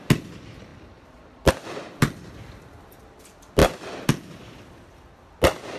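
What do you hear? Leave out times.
Air Madness 500-gram firework cake firing.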